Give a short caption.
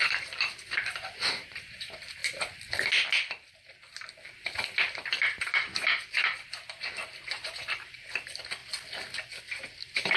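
Alaskan Malamute chewing raw meat and bone: an uneven run of wet tearing and sharp crunches as the teeth work through the meat and crack the bone.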